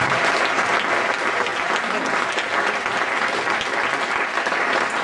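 Audience applauding steadily: a dense patter of many hands clapping that eases slightly near the end.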